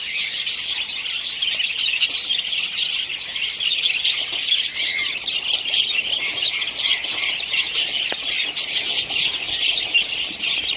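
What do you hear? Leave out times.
A flock of budgerigars and cockatiels chattering without pause: many short, high, overlapping calls at an even level.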